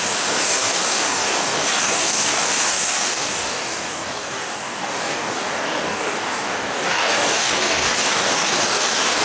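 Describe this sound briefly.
Ocean surf washing onto a beach at night: a steady rush of breaking waves that swells and ebbs.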